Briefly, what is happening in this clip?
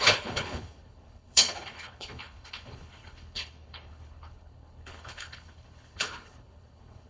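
Clunks and clicks of plastic enclosure parts being handled.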